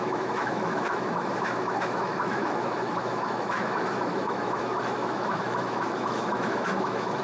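Steady bubbling and trickling of water in an aquarium, with many small pops.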